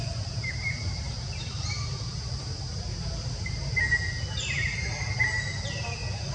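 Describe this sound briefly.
Forest ambience: a steady high insect drone with repeated short bird whistles that slide down in pitch.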